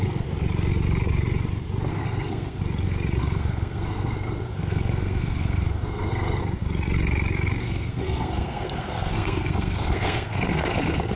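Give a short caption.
Bengal cat purring faintly and steadily as it is stroked.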